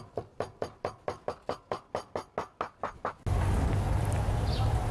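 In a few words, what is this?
knocking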